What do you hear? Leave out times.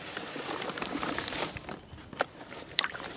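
Shallow muddy water sloshing and splashing as a person wades and lifts plastic-bottle fish traps out, in a series of separate splashes.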